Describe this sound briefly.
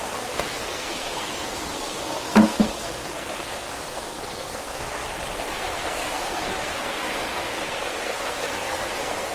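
Steady splashing and trickling of water from the overflow pipes of a recirculating fish-hatchery system pouring into water-filled vats and barrels.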